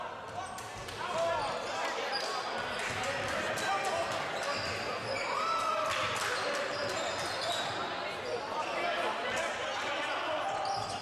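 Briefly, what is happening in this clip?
Basketball game sounds in a gym: a ball bouncing on the hardwood court amid players' and spectators' voices calling out, echoing in the hall.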